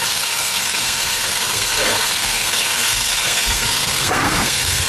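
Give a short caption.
Food sizzling steadily in a frying pan on a gas burner.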